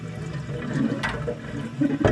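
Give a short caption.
Kitchen tap water running and splashing into a stainless steel water-filter chamber being rinsed in a stainless sink, with several sharp metallic knocks as the steel container is handled.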